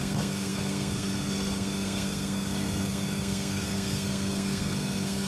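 Steady plant hum with a constant hiss from a steam-trap test rig: the heater battery's fan running while a venturi orifice steam trap discharges condensate and flash steam into a metal bucket.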